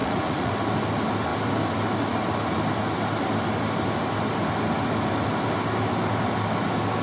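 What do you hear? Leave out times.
Old-style bathroom hand dryer running continuously: a steady rush of blown air with a low motor hum underneath.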